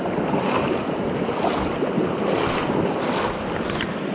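Fast-flowing river water rushing steadily around a wading angler, with wind buffeting the microphone. A single sharp click about four seconds in.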